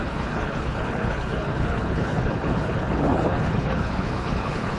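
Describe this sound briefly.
Motorcycle ride with steady wind rush on the microphone over the bike's running engine.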